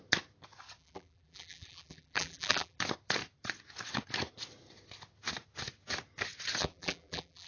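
A tarot deck being shuffled by hand: a quick run of sharp card flicks and slaps, about three a second, with a brief pause about a second in.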